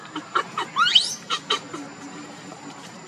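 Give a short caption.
Infant macaque crying in distress.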